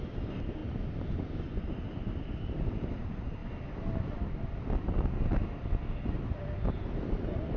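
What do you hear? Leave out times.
Steady wind noise buffeting the microphone of a moving rider in road traffic.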